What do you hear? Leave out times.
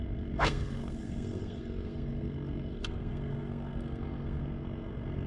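A fishing cast.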